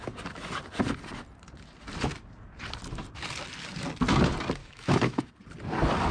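Objects being handled and rummaged through: several separate knocks and thunks, the loudest a cluster a little after the middle, then a stretch of paper or plastic rustling near the end.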